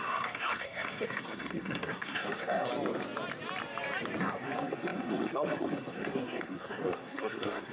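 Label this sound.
crowd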